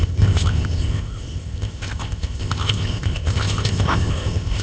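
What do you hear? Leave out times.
Low wind rumble.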